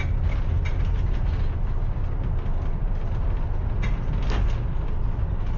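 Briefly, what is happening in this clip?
A bus under way: a steady low drone of engine and road noise, with the body and fittings rattling and creaking. The rattles come in heavier spells a few times.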